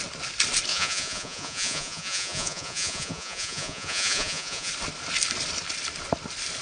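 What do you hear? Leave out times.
Footsteps through ferns and low undergrowth on an overgrown path, with leaves and brush rustling against the walker and short crunches and clicks at each step.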